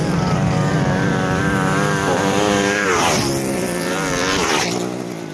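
Dirt bike engines racing at full throttle on a dirt straight, the note climbing as they come on. It drops sharply as a bike passes close, about three seconds in, and again about five seconds in.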